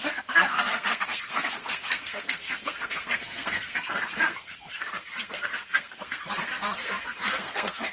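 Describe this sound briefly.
A flock of domestic ducks quacking continuously, many overlapping calls at once, as they crowd around begging for and eating food.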